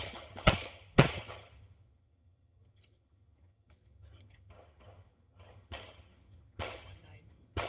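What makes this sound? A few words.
handgun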